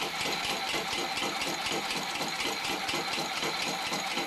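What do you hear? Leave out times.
Inertial propulsion engine, a modified Dean drive, with its shifters running: a loud, fast, even mechanical clatter.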